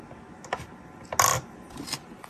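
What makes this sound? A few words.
RC car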